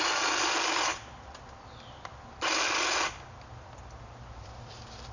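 Black & Decker battery-powered hedge trimmer running as it cuts limbs overhead. It stops about half a second in, then runs again in one short burst of about half a second near two and a half seconds in.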